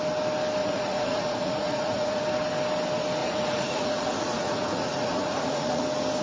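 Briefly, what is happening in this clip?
Electrolux Precision bagless upright vacuum cleaner running steadily with its hose and wand in use: a constant rush of air with a steady high whine over it.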